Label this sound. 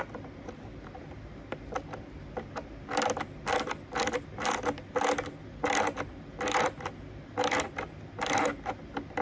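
cordless drill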